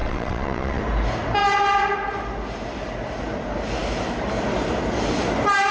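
Horn of an R211A New York City subway train sounding two short blasts about four seconds apart, each a single steady tone, over the running rumble of the train.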